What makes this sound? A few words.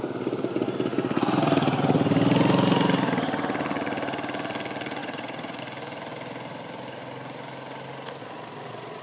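vehicle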